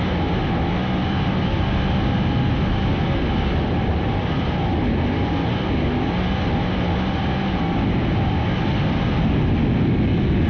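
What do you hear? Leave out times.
410 sprint car's V8 engine at full race pace on a dirt oval, heard close up through an onboard camera, its pitch rising and falling as the throttle is lifted and reapplied through the turns.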